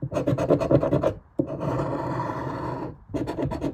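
A coin scratching the coating off a lottery scratch-off ticket in quick repeated strokes, in three spells with two short breaks between them.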